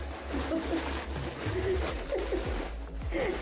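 A woman laughing in short, breathy bursts, with the rustle of a plastic bag being handled.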